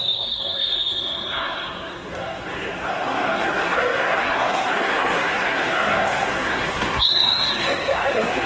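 A referee's whistle blows for about a second and a half, then spectators shout and cheer in a large, echoing gym. A second, short whistle sounds about six and a half seconds in, together with a sharp knock.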